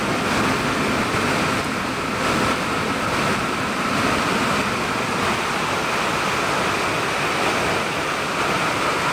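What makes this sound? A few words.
waterfall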